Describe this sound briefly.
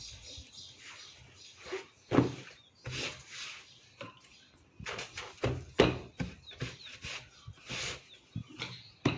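Heavy electric clothes iron knocked down and slid over denim jeans, with the scrape and rustle of the fabric as it is pressed and smoothed flat by hand, in a run of short irregular knocks and scrapes.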